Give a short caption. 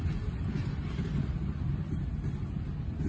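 Last cars of a freight train, a hopper car, a flatcar and a caboose, rolling past on the rails, with low rumbling wind buffeting the microphone.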